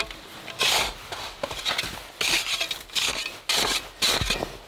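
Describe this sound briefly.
Snow being cut, scraped and packed with a shovel and a blade: an irregular run of crunching, scraping strokes.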